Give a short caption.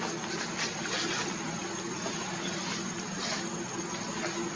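Steady outdoor background noise with a constant high tone and a low hum, broken by a few short crackles.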